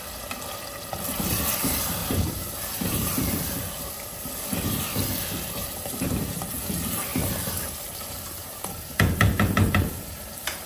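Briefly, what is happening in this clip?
A wooden spatula stirring and scraping thick beef-and-potato keema in a clay handi, in uneven strokes.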